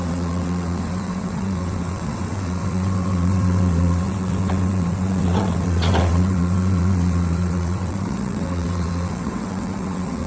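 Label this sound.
excavator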